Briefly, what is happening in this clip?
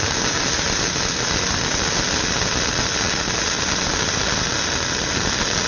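Self-shielded flux-cored arc welding with 1/16-inch Innershield NR-233 wire, run vertical up.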